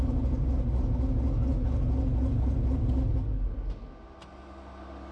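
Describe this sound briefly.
Supercharged 427 ci LS V8 with a 4.5 L Whipple supercharger, heard in the Chevy Vega on the road: a loud, steady engine drone.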